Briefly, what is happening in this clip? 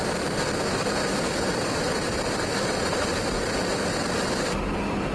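Steady, loud rushing noise heard from inside a car driving in strong wind: wind against the vehicle mixed with tyre and road noise.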